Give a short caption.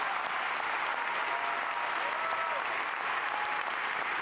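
Large audience applauding steadily.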